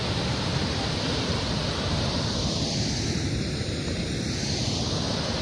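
Reservoir water pouring over the rim of a bell-mouth (morning glory) dam spillway and falling down its shaft, a steady rushing. The water spills in by itself because the reservoir is above the rim level.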